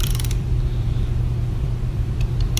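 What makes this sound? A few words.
torque wrench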